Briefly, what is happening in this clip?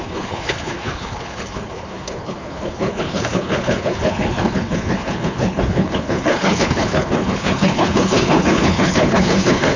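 BR Standard Class 2 2-6-0 steam locomotive approaching under steam, its exhaust beat growing steadily louder.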